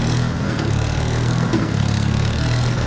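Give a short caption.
Diesel engine of farm machinery running steadily.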